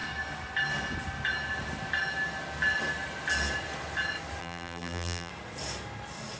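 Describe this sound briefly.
Amtrak electric passenger train approaching and passing close by.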